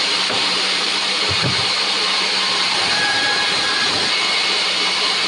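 Large sawmill band saw running steadily: a constant low hum under a loud, even, high hiss.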